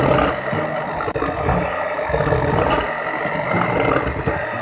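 Electric hand mixer running, a steady motor whine, its wire beaters churning icing sugar, butter and milk and clicking against a glass bowl.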